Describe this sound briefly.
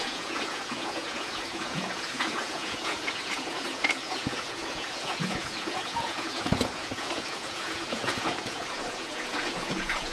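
Chickens clucking amid scattered knocks and clatter.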